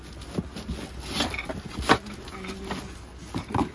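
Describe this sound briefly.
Scattered light clicks and knocks of aluminium cooking pots being handled.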